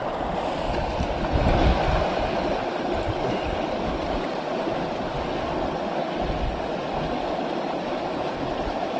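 Stream water rushing steadily over rocks, with a brief low rumble about two seconds in.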